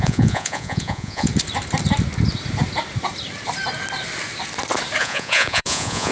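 Hens clucking in short, scattered calls, with a few sharp knocks and low wind or handling rumble.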